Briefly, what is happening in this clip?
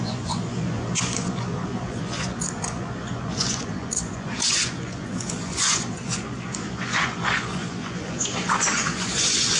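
Scattered sharp crackles and clicks of a baby macaque cracking and chewing peanuts.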